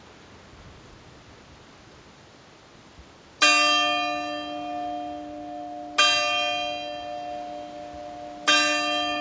Taken in front of the church on Ilovik, a small Croatian island. It was a windy night, so you can hear wind noise, despite a dead cat.